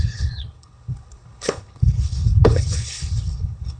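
A folding knife blade slicing through the tape and cardboard of a small box, a short scraping cut, then two sharp clicks as the box and knife are handled, over a low rumble.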